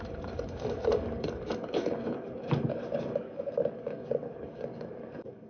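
Foamy whipped-cream mixture poured from a glass measuring cup into an ice cream maker's bowl: faint, irregular soft plops and small clicks as it slides out.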